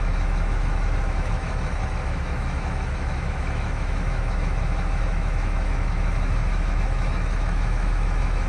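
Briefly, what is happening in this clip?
1994 Case IH 7220 Magnum's six-cylinder diesel running, heard from inside the cab.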